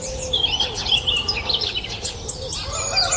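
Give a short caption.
Rural dawn chorus: many songbirds singing and chirping at once in a dense, overlapping mix of high trills and whistles, with lower repeated calls underneath.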